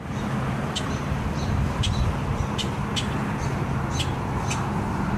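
Outdoor ambience: short, sharp bird chirps at irregular intervals over a steady background rumble and hiss.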